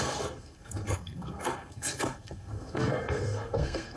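Close mouth noises of people eating chicken by hand: irregular chewing, biting and lip smacks, with a sharper click about three seconds in.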